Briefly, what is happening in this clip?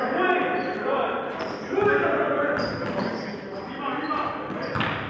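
Basketball game in a gym hall: indistinct voices, and a basketball bouncing on the court, echoing in the large room.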